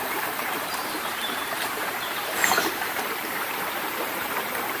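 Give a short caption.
Shallow stony creek flowing, a faint steady rush.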